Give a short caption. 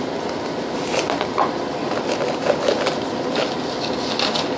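Raisins shaken out of a canister into a disposable aluminium foil pan of crumbled bread, with the canister and pan handled.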